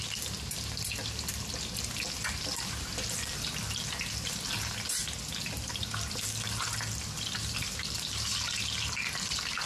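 Hot oil sizzling and crackling as potato wedges and boiled eggs shallow-fry in a wok, with a wooden spatula stirring at first. One sharper pop comes about halfway through, over a low steady hum.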